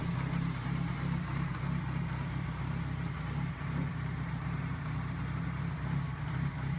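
1982 Kawasaki Z650 SR's air-cooled inline-four engine idling steadily at an even pitch.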